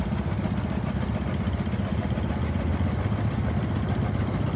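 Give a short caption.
Small garden tractor engines running steadily as the tractors pass at parade speed: an even, fast chugging rumble with no change in speed.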